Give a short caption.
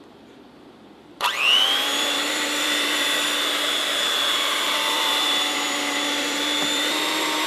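Electric kitchen mixer motor switching on, its whine rising as it spins up.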